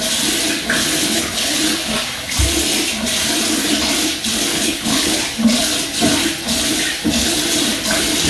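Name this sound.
faucet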